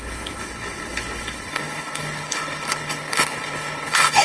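A bite into a McDonald's chicken nugget and quiet chewing, with faint scattered mouth clicks. A sharper crackle about four seconds in is the loudest sound.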